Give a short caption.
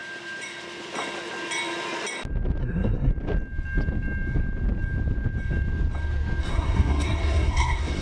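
Freight train led by GE diesel locomotives approaching, heard under gusts of wind on the microphone.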